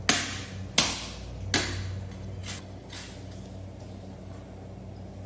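A heavy fish knife striking into a giant bluefin tuna: three sharp chops about three quarters of a second apart, then a couple of fainter ones, over a steady low hum.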